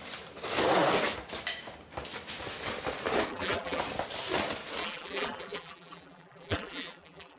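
Cardboard and packing tape tearing and crackling as a wrapped dirt-bike front fork leg is unwrapped, loudest about half a second in, with one sharp knock near six and a half seconds in.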